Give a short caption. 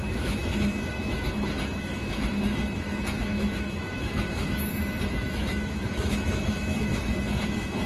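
Loaded rock hopper cars of a Union Pacific freight train rolling past, a steady rumble and clatter of wheels on the rails.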